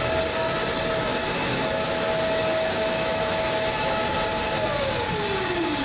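Steady rushing jet-turbine noise with a high whine, as heard on an airliner apron. Near the end a second tone slides down in pitch.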